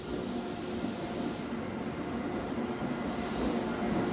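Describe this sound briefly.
Indian Railways WAP-7 electric locomotive and LHB coaches pulling into a platform.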